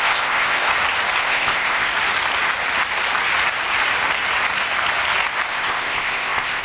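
Studio audience applauding steadily, dying away at the end.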